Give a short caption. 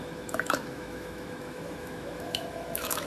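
Coconut oil infused with curry leaves trickling and dripping into a glass jar as the pour tapers off.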